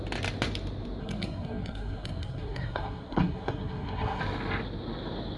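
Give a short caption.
Plastic clicks and taps as the parts of a bootleg Transformers Cybertron Optimus Prime figure are handled and moved, with a few sharper clicks scattered among many small ones, over a faint steady hum.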